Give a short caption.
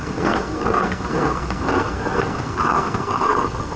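Irregular knocks and scuffs of people moving on concrete porch steps, over a steady low hum.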